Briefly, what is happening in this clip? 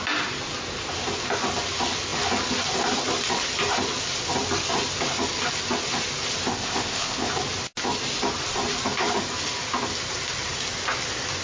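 Diced onion, carrot and green chilli sizzling steadily in hot oil in a wok while a wooden spoon stirs and scrapes them.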